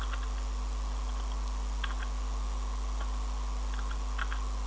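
A few scattered keystrokes on a computer keyboard, slow and spaced out, over a steady low electrical hum.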